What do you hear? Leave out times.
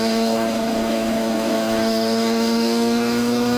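2013 BMW S1000RR's inline-four engine, de-catted with a Competition Werkes exhaust, heard from on board while riding. The note steps up and down repeatedly with the throttle and gear changes.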